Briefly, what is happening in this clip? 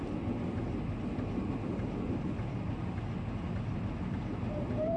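Steam train hauled by a 1919 Krauss-built 0-8-0 tank locomotive rolling steadily along the track.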